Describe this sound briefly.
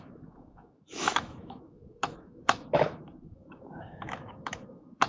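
Irregular sharp clicks and knocks, about a dozen.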